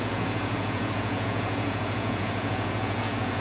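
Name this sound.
hum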